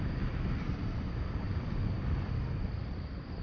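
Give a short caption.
Wind buffeting the microphone of a paraglider pilot gliding in low to land: a steady, rumbling rush of airflow.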